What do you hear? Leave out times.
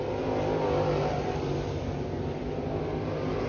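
Dirt-track crate late model race cars running laps, their V8 engines blending into one continuous engine sound that swells several times as cars pass by.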